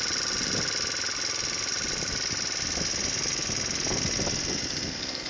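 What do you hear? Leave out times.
Small four-stroke engine of a motorized bicycle idling steadily.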